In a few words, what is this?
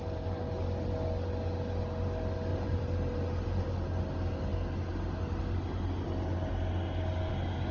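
boat engine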